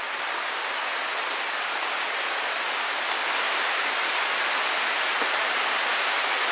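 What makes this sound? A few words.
garlic peeling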